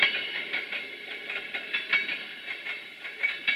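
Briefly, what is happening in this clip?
Passenger train coaches rolling away on curved track: wheels clicking over rail joints, with a high squeal of the wheels against the rails, fading as the train recedes.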